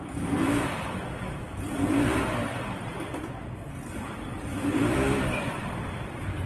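Motor vehicle engines on a street, revving and passing in repeated swells every second or two over a steady traffic din.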